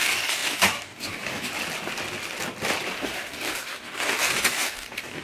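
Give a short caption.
Plastic packaging crinkling and rustling as it is torn open and pulled off the reflector's curved frame rods, with a few sharp clacks of the rods being handled.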